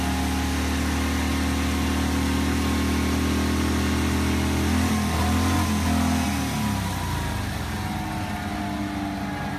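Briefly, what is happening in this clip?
1942 Harley-Davidson WLA's 45 cubic inch flathead V-twin on a dyno pull: the revs climb steadily under load for most of the run.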